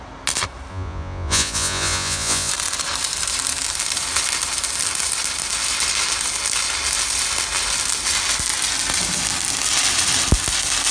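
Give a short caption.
Stick (MMA) welding arc from a mini inverter welder.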